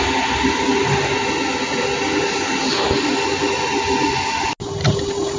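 Metal lathe running steadily, a crane clutch gear clamped in its chuck: an even machine hum with a few steady tones. It breaks off briefly about four and a half seconds in, and a short knock comes near the end.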